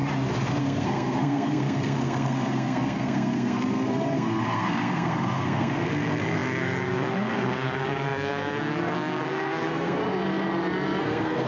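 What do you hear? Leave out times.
Several jokamiehenluokka race cars running together through a corner, their engines revving up and down in overlapping rising and falling pitches.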